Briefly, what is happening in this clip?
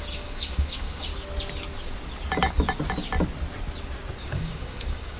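Small birds chirping over and over.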